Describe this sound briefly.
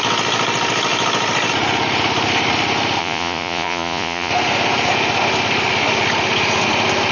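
Small 8-horsepower single-cylinder diesel engine running steadily as the power source of a plastic baler.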